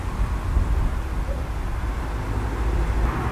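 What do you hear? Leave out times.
Outdoor background noise.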